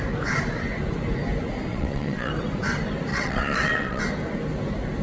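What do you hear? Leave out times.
Birds calling in a string of short, harsh calls, several in quick succession, over a steady low background rumble.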